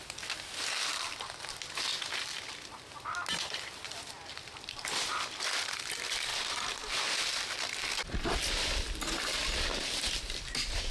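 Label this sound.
dog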